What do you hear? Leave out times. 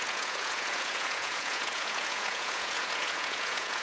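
Studio audience applauding steadily.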